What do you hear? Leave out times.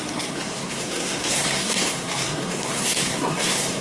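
Pomeranian puppies scuffling and playing on newspaper: faint rustling and scattered light scratches and taps of small paws.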